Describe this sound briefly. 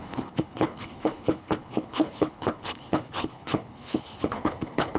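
Shun chef's knife chopping fresh ginger on a cutting board: a run of sharp knocks of the blade on the board.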